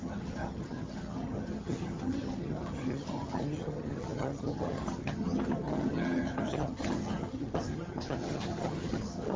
Bratislava-Petržalka, Slovenská republika - At the Alien Police Department I
Queueing at Bratislava's Alien Police Department